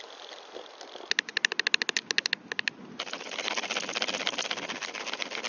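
Wooden stick rubbed hard against a dead log for friction fire-making: fast, even scraping strokes, about ten a second for nearly two seconds, followed by a steady hiss.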